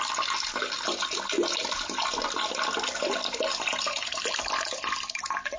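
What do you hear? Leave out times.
Toilet flushing.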